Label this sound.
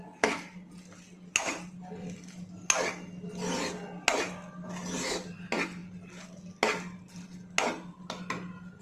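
spoon and pan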